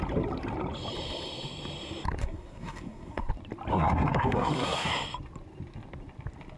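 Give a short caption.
Diver breathing underwater through a hookah regulator fed by a surface air compressor.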